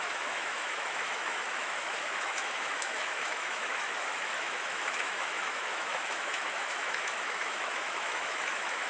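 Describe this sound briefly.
Steady rain falling: an even hiss with a few faint drop ticks scattered through it.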